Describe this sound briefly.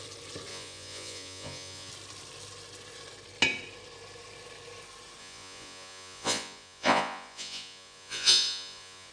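Pepper-and-onion soup base sizzling in a steel pot as it fries, stirred with a wooden spatula.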